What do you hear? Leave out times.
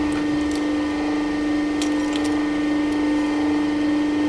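Hydraulic press's pump unit running with a steady hum.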